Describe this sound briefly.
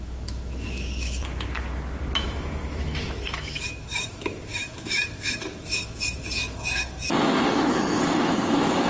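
A few light metal clinks.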